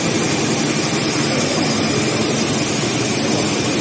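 Steady mechanical running noise of a computerised heating-wire sewing machine stitching, an even hum with no distinct strokes.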